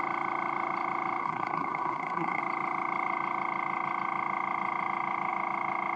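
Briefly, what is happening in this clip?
Small hobby air compressor running steadily with a constant hum and a fast, even pulse as it refills its drained holding tank, testing whether the resealed drain plug holds.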